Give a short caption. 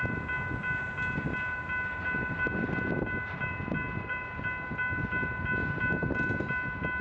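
Freight train cars (tank cars, flatcars and covered hoppers) rolling past close by, with a steady rumble of wheels on rail. A steady high whine of several tones runs over it.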